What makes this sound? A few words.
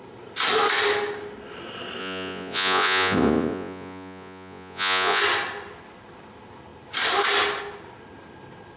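air blow gun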